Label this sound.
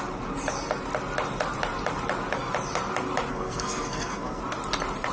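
spoon stirring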